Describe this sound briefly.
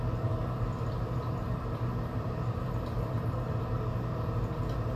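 Steady low hum with several constant tones over a light hiss, unchanging throughout, like a machine or electrical hum in the room.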